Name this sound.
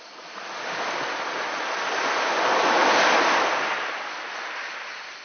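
sea waves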